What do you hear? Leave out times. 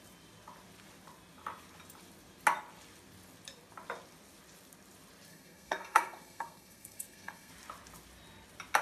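Grated cabbage, flour and cornflour being mixed and squeezed by hand in a glass bowl.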